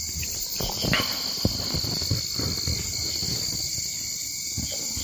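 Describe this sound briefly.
A steady nighttime chorus of crickets and other insects trilling on several high pitches.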